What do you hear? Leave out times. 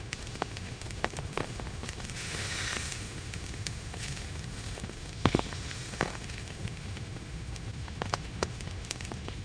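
Butter and an egg sizzling in a metal frying pan set on campfire embers, the sizzle swelling now and then, with scattered sharp crackles and pops from the burning logs.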